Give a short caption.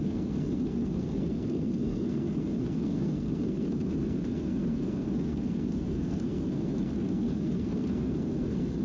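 Cabin noise of a Boeing 737-700 at takeoff thrust, heard from a window seat behind the wing: a steady, loud, low roar from the CFM56 engines as the jet races down the runway and lifts off.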